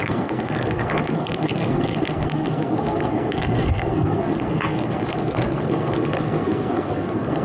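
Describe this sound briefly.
Plastic biscuit wrapper crinkling and crackling as a parrot tears at it with its beak: a run of small sharp clicks and rustles.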